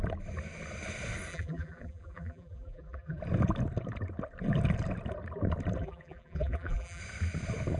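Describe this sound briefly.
Scuba regulator breathing underwater: short hissing inhalations alternate with longer bursts of exhaled bubbles rumbling, in a slow steady cycle of several breaths.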